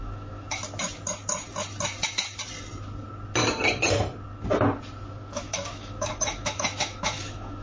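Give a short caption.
Wire whisk working dry ingredients in a stainless steel bowl, its wires scraping and clinking against the metal.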